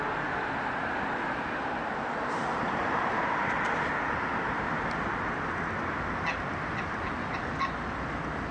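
Steady hum of city road traffic, with a few short, sharp sounds near the end, the last the loudest.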